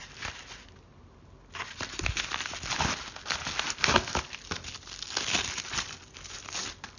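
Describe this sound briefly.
Hands crinkling and rustling packing paper, a padded mailer and plastic card sleeves, in irregular bursts with a few short pauses.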